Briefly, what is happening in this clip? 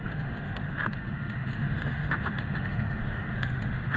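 Muffled underwater sound picked up by a camera while snorkeling over a coral reef: water gurgling and sloshing with many scattered small clicks and crackles.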